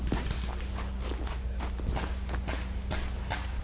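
Footsteps of a player moving quickly across a paintball field: irregular sharp steps and knocks, several a second, over a steady low hum.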